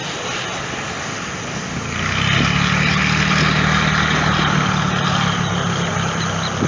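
Cessna 182's piston engine and propeller passing close by during a touch-and-go. A steady drone grows louder about two seconds in as the plane rolls past on the runway, then eases off near the end.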